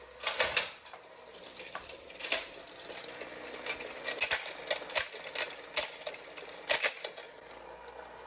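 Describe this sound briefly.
Cheap robot vacuum running with a steady small-motor whine and its side brush spinning, broken by several loud knocks and clatters as it bumps about and is handled and picked up.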